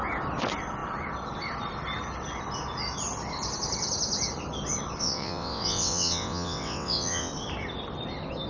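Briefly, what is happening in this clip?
Songbirds singing and chirping.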